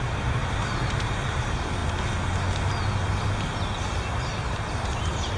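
Steady low rumble of city traffic, with faint, short bird chirps now and then.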